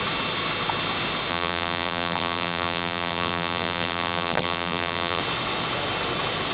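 Steady faint hiss with a thin high whine, the recording equipment's own background noise, with one sharp click about four and a half seconds in and a couple of faint ticks before it.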